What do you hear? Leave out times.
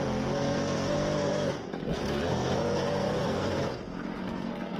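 Stihl FS 55R two-stroke gas string trimmer running at a steady high throttle while edging grass along concrete.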